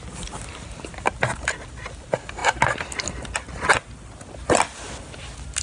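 Handheld phone camera being moved and handled: a string of irregular short knocks and rubs against its microphone, the loudest about four and a half seconds in.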